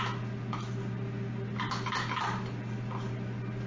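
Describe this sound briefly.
A stirring utensil knocking and scraping against a red enamelled pot as sautéing onions are stirred: scattered clicks and knocks.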